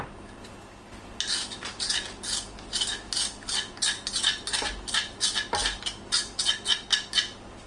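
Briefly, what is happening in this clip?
Kitchen knife chopping a piece of palm sugar on a cutting board.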